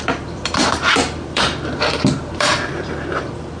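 A fingerboard being popped, flipped and landed on a tabletop and a box obstacle during a trick attempt: a string of sharp wooden clacks from the deck and trucks, some with short scrapes of the wheels or deck, the loudest about two and a half seconds in.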